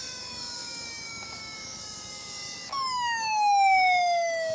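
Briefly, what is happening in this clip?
Very old laptop hard drive running on an adapter and making a strange whine.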